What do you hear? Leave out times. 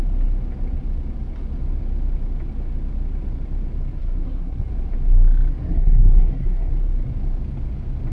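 Steady low rumble of a car driving along a town street, broken by a few brief, louder low thumps.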